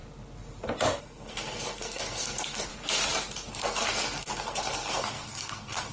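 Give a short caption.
Plastic zip-top bag crinkling and rustling as a chicken piece is shaken inside it to coat it in seasoned flour.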